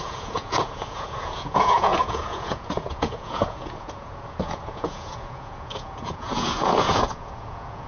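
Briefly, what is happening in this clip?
A cardboard shipping box being opened and unpacked by hand: flaps pulled back and styrofoam packing slabs lifted out, giving irregular scrapes, rustles and knocks.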